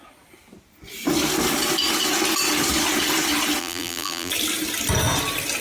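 Kitchen mixer tap turned on about half a second in, water running steadily into the sink as a ceramic bowl is wiped under the stream with a cloth, with a few light clinks. It briefly gets louder about four and a half seconds in.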